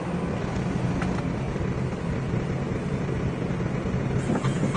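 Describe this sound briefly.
Diesel engine of a Takeuchi tracked excavator running steadily, with a few faint clanks.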